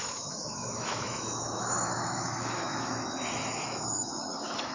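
Insect chorus, a steady high-pitched drone, over faint low outdoor background noise.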